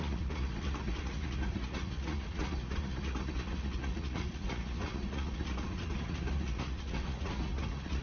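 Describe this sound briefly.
Freight train of coal hopper cars rolling past: a steady rumble of steel wheels on rail with a continuous dense clatter of wheels and couplers.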